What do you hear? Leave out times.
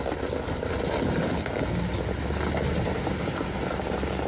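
Ram 1500 pickup truck driving slowly over a rocky wash.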